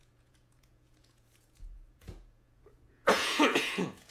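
A man coughing: a soft throat sound about two seconds in, then a loud run of two or three quick coughs about three seconds in.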